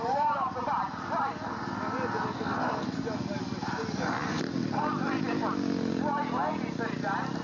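Motocross bike engine running and revving through a jump and the ride away, with the pitch rising and falling near the end. A man's voice talks over it throughout.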